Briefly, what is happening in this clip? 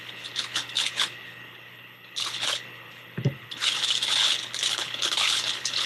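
Scissors snipping open a plastic mailer bag: a few short sharp clicks and handling noises.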